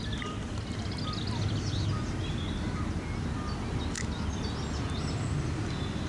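Small birds singing in varied chirps and quick trills over a steady low rumble. A single sharp click comes about four seconds in.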